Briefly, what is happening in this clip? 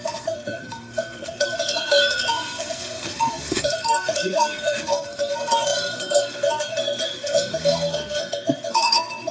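A cowbell on a cow's collar clanking over and over, its ringing tone pulsing through the whole stretch.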